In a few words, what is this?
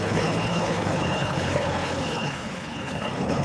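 snowplough engine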